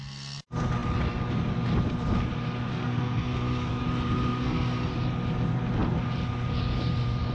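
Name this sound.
snowmobile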